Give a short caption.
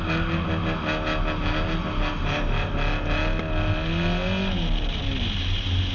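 Drift car's engine revving up and down again and again as the car slides, with tyres squealing on the pavement.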